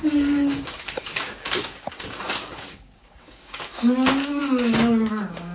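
A wordless voice humming a held note: briefly near the start, then longer from about three and a half seconds in. In between come a few light clicks and rustles from handling things.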